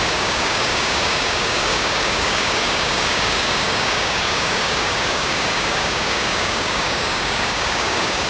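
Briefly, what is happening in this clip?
Dettifoss waterfall: a powerful cascade of river water plunging into a canyon, heard as a steady rushing noise.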